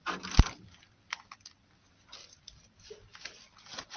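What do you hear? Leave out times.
Footsteps through dry undergrowth: dead leaves crunching, twigs and brambles snapping and brushing past in irregular bursts.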